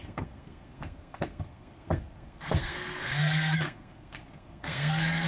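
Cordless drill driving a screw into the boat deck to fasten a heading sensor mount: a few clicks and knocks of handling, then the drill motor spins up and runs about a second, stops, and starts again about a second later to run steadily.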